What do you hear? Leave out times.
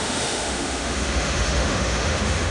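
Steady rush of a forest stream and small waterfall.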